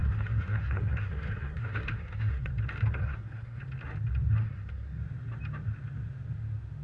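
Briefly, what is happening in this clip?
Muffled low rumble of a 1998 Toyota 4Runner driving over a dirt track, picked up by a camera mounted on the outside of the truck, with wind noise and scattered small knocks and rattles.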